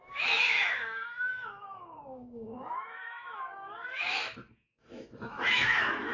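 Domestic cats fighting. A harsh screech is followed by a long wavering yowl that sinks in pitch and rises again. After a brief pause come more harsh, spitting screeches.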